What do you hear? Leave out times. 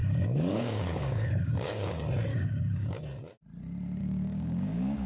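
Triumph Rocket 3's 2,458 cc inline-three, at a standstill, revved up and down in repeated blips through a BugBike aftermarket exhaust.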